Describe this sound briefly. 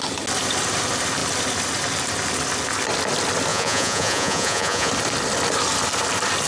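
Ground meat frying and sizzling in sauce in a pan.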